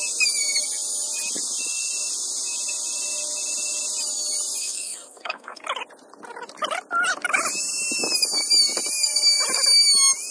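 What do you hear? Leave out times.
High-speed rotary cutting tool whining as it cuts an opening for air to pass through, its pitch dipping briefly each time it bites.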